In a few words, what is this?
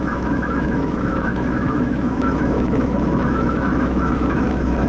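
oatmeal bubbling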